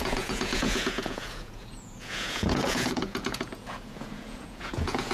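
A key rattling, scraping and clicking in an old door lock, with a louder burst of rattling about two and a half seconds in.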